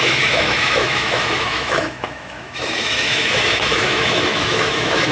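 Jets of milk squirting from a cow's teats into a metal pot already full of frothy milk during hand-milking, a foamy hissing that stops briefly about midway.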